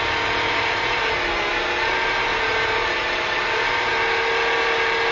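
Keda 56-63 195Kv brushless motor driving a propeller in air through a simple gearbox, running steadily on about 11 V from a buck converter. A steady whine of several tones over air noise, with a slight pitch change about three and a half seconds in.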